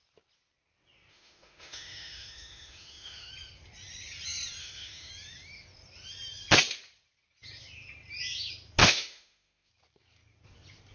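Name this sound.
air rifle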